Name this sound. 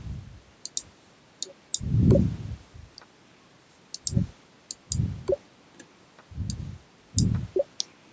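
mouse click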